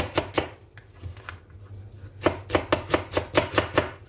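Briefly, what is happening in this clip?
Kitchen knife chopping an onion on a plastic cutting board.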